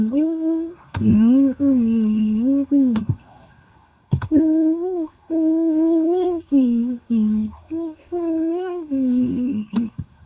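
A woman humming a tune with her mouth closed: long, held notes that waver up and down, in two runs of phrases with a break about three and a half seconds in. A few faint clicks fall between the phrases.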